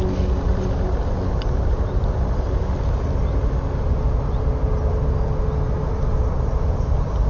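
Steady low rumble of outdoor background noise, with a faint steady hum joining about halfway through.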